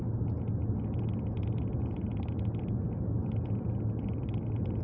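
Steady rumble of a vehicle in motion, with a constant low hum and no break.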